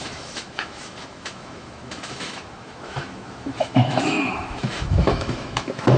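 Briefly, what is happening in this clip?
Paper and book handling on a desk: scattered rustles and light taps as a magazine is slid away.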